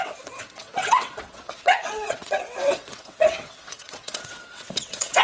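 Laika dogs yipping and whining: a quick run of short, high calls, about two a second, with a pause near the end.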